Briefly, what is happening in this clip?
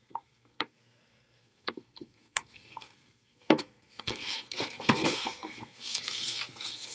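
A few small sharp clicks as a folding pocket knife is opened.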